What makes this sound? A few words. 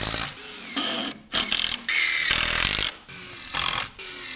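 power tool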